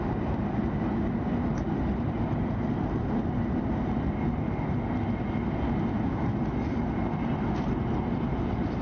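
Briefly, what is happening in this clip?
Cabin noise inside an E7 series Shinkansen running at high speed: a loud, steady rumble with a faint, steady high tone above it.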